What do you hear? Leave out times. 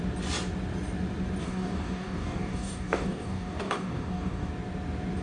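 A steady low mechanical drone of commercial-kitchen machinery runs throughout, over which a chef's knife knocks sharply on a plastic cutting board a few times as a lime is cut in half.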